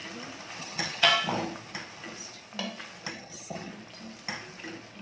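Wooden spoon stirring a thick liver sauce in a metal pot, knocking against the pot now and then, the loudest knock about a second in.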